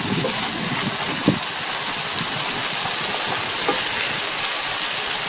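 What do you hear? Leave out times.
Tomato and onion base frying in oil in a non-stick pan, with a steady sizzle and a couple of faint taps.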